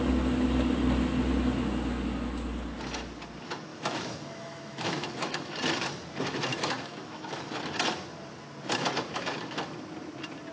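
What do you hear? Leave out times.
Crawler bulldozer's diesel engine running steadily under load, its pitch shifting a couple of times.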